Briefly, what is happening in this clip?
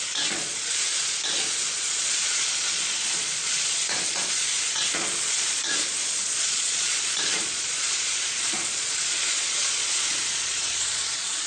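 Sliced bitter melon sizzling in hot oil in a steel wok, with a metal spatula scraping and knocking against the wok at irregular moments as it is stir-fried.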